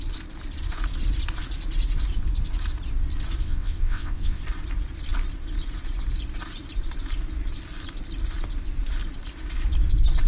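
Wind buffeting the microphone in a low rumble that swells about ten seconds in, over rain pattering in irregular ticks.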